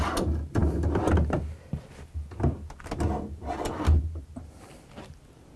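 Metal telescoping freezer drawer slide rails of an LG refrigerator being pulled out one after the other: two runs of sliding rattle, the second ending in a sharp click about four seconds in.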